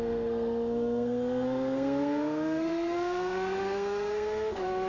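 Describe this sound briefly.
2010 Suzuki GSX-R1000's inline-four running through dual Akrapovic mufflers under way, heard right behind the tailpipes.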